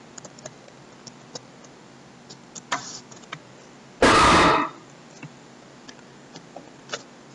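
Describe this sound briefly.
Computer keyboard typing and mouse clicks, scattered taps with pauses between them.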